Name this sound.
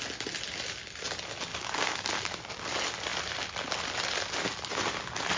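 plastic bag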